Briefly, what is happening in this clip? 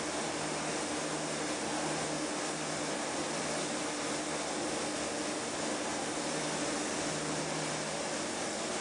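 Walk-behind industrial dry vacuum cleaner running steadily at full suction, its hose wand sucking up spilled white powder from a tiled floor: a loud, even rush of air over a low motor hum.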